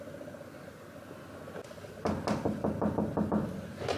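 A quick run of about eight sharp knocks, a little over a second long, over a steady low hum.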